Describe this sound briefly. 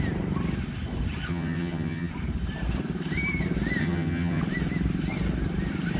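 Open-air ambience.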